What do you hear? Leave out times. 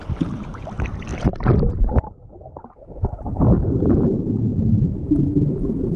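Sea water sloshing and splashing around a GoPro HERO5 held at the surface.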